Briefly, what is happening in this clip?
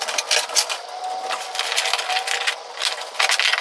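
Plastic packing film and bags crinkling and rustling as they are pulled, torn and cut off a packed electric bike.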